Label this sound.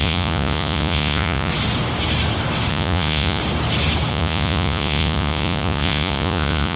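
insects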